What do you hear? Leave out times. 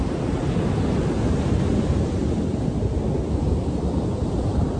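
Ocean surf breaking and washing on a sandy beach, overlaid by wind rumbling on the microphone: a loud, steady rush.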